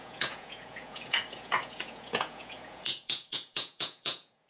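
Scattered wet taps and drips as a live conger eel is held on a wet wooden cutting board. About three seconds in, the background cuts out and six sharp, evenly spaced clicks follow, roughly four a second.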